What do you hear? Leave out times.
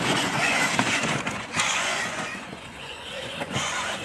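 Battery-powered ride-on toy motorcycle and ATV driving over grass and dry leaves: motors and plastic wheels make an uneven, crackly noise.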